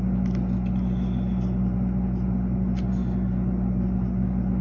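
Steady low hum, with a few faint clicks from paper being handled.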